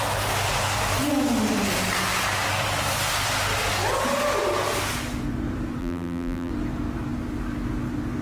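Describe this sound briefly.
Hot-spring water pouring steadily from a wooden spout into a bath, a continuous splashing hiss.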